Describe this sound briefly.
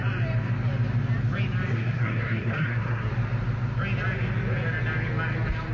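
Reverberant crowd-and-PA sound of a car auction: indistinct amplified auctioneer's voice and crowd chatter over a strong steady low hum.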